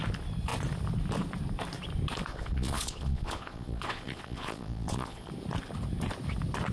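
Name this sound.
footsteps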